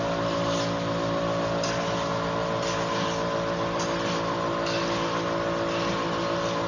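Hydrodermabrasion (hydrofacial) machine running with a steady multi-pitched hum from its pump, and short hisses of suction about once a second as the wand tip is stroked over the skin.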